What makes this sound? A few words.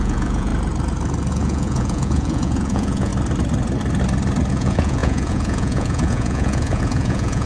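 tank engine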